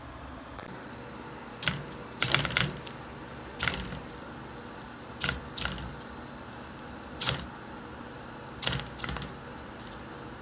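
Hobby micro servos in a small 3D-printed desktop robot arm, whirring in about eight short bursts a second or two apart as the arm jerks from pose to pose.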